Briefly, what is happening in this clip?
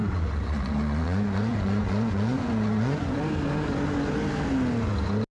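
Snowmobile engine running.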